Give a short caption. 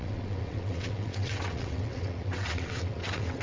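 Paper towel rustling and crinkling in short bursts as it is handled and pressed into a stainless steel pot, over a steady low hum.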